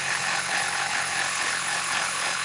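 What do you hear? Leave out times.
CAT DX57 electric jigsaw running with a steady high motor whine.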